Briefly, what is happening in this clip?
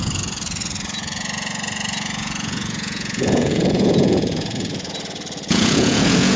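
Hangar 9 Van's RV-4 RC model plane's motor and propeller in flight, the pitch rising and falling as it passes.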